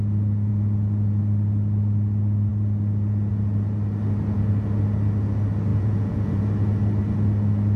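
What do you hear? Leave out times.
Cabin drone of a BAe Jetstream 32's Garrett TPE331 turboprops in flight.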